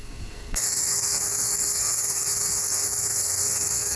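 Steady electrical hiss over a low mains hum. The hiss switches on abruptly about a second in and cuts off suddenly at the end.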